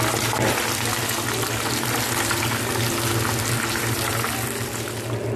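Small whole birds frying in hot oil in a pan, a dense sizzle with sharp crackles and spits of oil; the sizzle drops away just before the end. A steady low hum runs underneath.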